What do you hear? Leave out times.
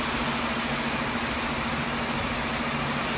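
Steady din of truck-assembly-line machinery in a large hall: a broad rushing noise over a low steady hum, with a lower drone that pulses on and off in an even rhythm.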